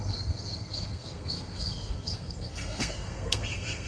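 A small bird chirping: a quick run of short, high notes, about four a second, lasting some two and a half seconds, followed by two sharp clicks, over a low steady outdoor hum.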